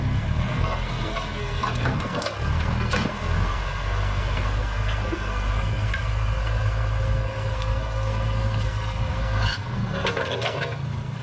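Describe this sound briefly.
Case 580 Super K backhoe loader's diesel engine running steadily as the machine drives and manoeuvres, with a few sharp clicks and knocks mixed in.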